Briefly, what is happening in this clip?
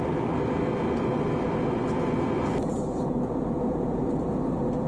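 Steady cabin noise of an Airbus A320-251N in flight: the drone of its CFM LEAP-1A engines and rushing air, with a steady hum.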